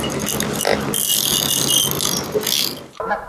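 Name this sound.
goose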